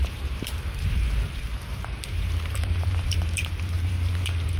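Falcon balisong (butterfly knife) being flipped: its handles and blade clack together in sharp, irregular clicks, several of them, over a steady low rumble.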